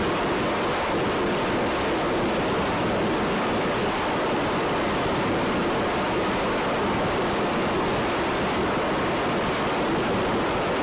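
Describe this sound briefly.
F/A-18 Hornet jet engines running at high power for catapult launches.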